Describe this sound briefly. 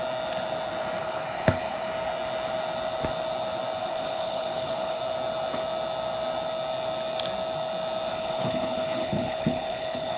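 Wagner HT3500 heat gun running steadily, a constant motor whine with the hiss of hot air blowing on a shrink sleeve label. A few light clicks sound over it.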